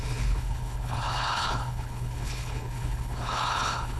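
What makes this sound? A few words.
breathing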